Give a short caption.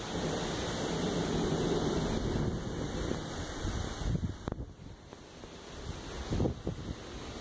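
Heavy storm rain pouring down with gusting wind buffeting the microphone, swelling and easing in surges.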